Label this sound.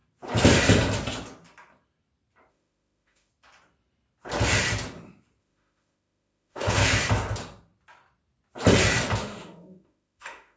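motorcycle kickstart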